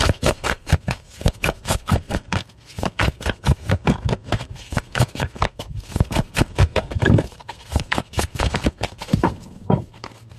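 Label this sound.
playing cards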